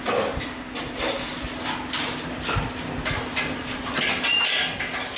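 Irregular metallic clinks, clicks and knocks of hands and parts working in a car's engine bay while the engine is being freed and lifted out on a hoist chain, over a faint steady hum. A brief high squeak about four and a half seconds in.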